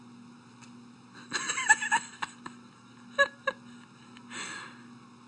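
A small dog sniffing and snuffling at a piece of food held at its nose: a burst of snuffles about a second in, two short clicks about three seconds in, and a brief sniff a second later.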